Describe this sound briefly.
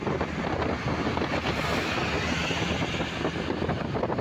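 Wind rushing over the microphone and road noise of a car travelling at motorway speed, a steady loud rush.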